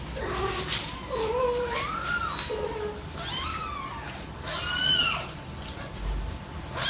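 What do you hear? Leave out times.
Kittens mewing over and over.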